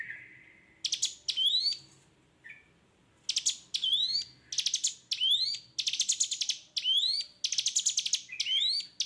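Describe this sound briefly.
Ciblek gunung, a prinia, singing its repeated call.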